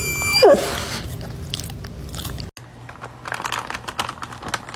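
A short, rising, voice-like call from a shaggy white dog in the first second. After a brief break, a paper takeout bag crinkles and rustles as a hand handles it.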